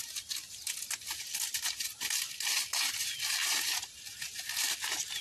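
Dry maize husks being torn and peeled back from a harvested ear by hand: an irregular run of crisp, papery rips and crackles.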